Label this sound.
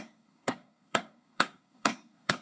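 hammer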